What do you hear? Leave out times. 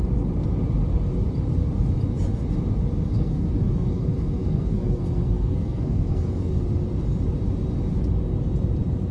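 Steady low rumble of a jet airliner's engines and rushing air, heard inside the passenger cabin on the approach to landing, with a faint steady hum underneath.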